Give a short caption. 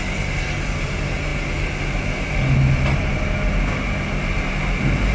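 Hydraulic crawler excavator's diesel engine running steadily as it digs and loads mud into a dump truck.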